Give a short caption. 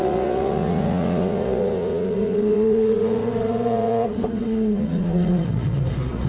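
Renault Clio RS four-cylinder engine under hard driving, heard from inside the cabin.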